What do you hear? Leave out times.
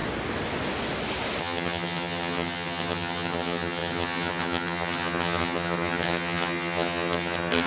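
Sea surf washing onto the beach.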